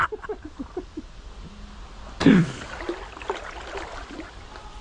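A man's wordless vocal sounds: short sounds trailing off in the first second, then one louder exclamation falling in pitch about two and a half seconds in.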